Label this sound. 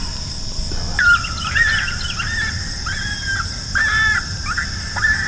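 coyote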